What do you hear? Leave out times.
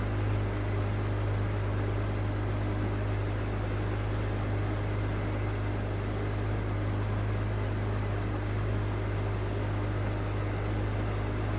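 Motorboat engine running steadily at cruising speed, a constant low drone, with water rushing and spraying along the hull.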